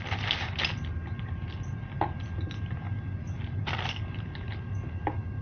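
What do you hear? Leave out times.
Clear plastic bag crinkling in bursts as hands rummage through makeup and brushes inside it, with sharp clicks of the items knocking together.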